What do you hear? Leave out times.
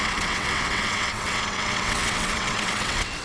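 RC Cessna 182 model's motor and propeller running, heard from its wing-mounted camera with wind rushing over the microphone.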